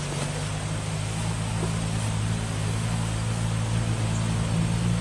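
A steady low engine drone, growing slowly louder.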